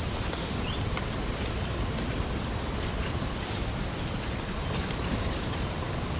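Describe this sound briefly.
A steady, high-pitched chorus of singing insects.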